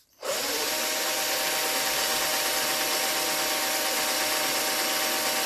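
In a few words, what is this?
power tool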